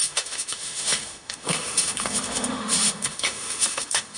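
Small clicks, scrapes and rustles of hands working a model locomotive's wheel axle through its chassis, with a few sharp clicks as the parts shift.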